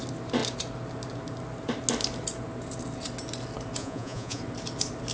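Light, scattered clicks and taps of small hard plastic parts being handled and pegged together: an armor piece being plugged onto a plastic action figure. A few clicks stand out about half a second and two seconds in.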